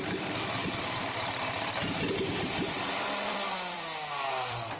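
Electric starter cranking a petrol engine converted to run on diesel with raised compression, with starting fluid sprayed into the intake; the engine does not keep running on its own. About three seconds in, the cranking slows and winds down with a falling pitch as the starter tires.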